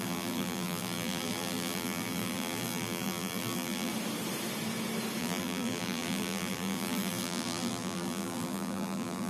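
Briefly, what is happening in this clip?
Nissan SR20 2.0-litre four-cylinder engine on a test stand, idling steadily on its original factory wiring: a constant low hum with a hiss over it.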